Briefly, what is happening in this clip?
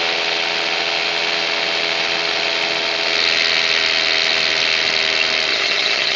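Paramotor engine and propeller droning steadily in flight.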